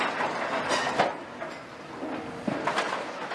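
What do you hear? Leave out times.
Demolition excavators' diesel engines running steadily under load, with repeated metallic clanks, bangs and scraping of steel beams being cut and dragged into the scrap pile.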